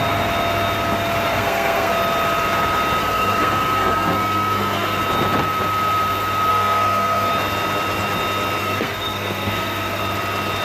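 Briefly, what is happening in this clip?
Cabin noise of a UH-1Y Venom helicopter: the steady whine of its turboshaft engines and gearbox, several high tones held over a constant low hum.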